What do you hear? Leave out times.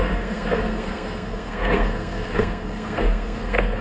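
Motorboat running across choppy water: a steady engine drone.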